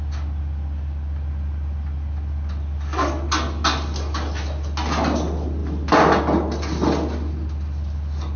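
A sheet of trim coil rattling and scraping as it is handled in a sheet-metal brake: a run of clattering handling noises from about three seconds in, with the loudest a sharp clank about six seconds in. A steady low hum runs underneath.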